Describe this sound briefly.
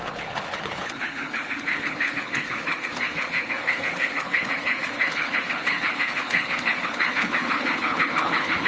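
Model trains running along the track of a model railway: a steady mechanical running sound with rapid fine clicking of wheels over the rails.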